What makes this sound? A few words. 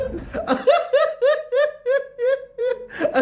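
laughter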